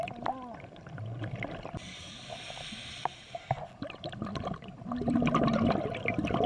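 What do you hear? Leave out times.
Scuba diver breathing through a regulator underwater.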